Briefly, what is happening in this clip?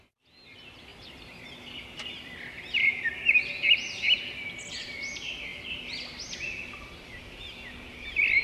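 Songbirds chirping and trilling in repeated bursts, over a faint steady hum.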